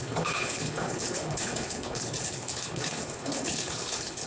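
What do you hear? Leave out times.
Mustard seeds popping and crackling in hot oil in a steel pot.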